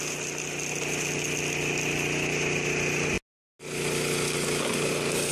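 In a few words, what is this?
sluice and pump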